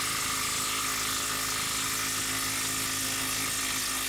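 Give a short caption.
DeWalt cordless impact wrench hammering steadily under load as it backs out a long screw seated tight in a log, one the impact drivers could not remove.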